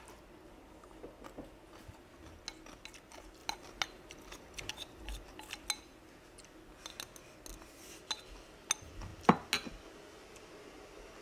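Close-up eating sounds of a person chewing braised fish, rice and raw vegetables: scattered sharp mouth clicks and smacks, loudest in a short cluster about nine and a half seconds in.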